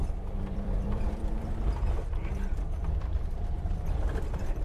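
Maruti Gypsy's 1-litre engine pulling in second gear up a rough dirt trail, heard from inside the cabin. The body and fittings clatter and rattle over the bumps.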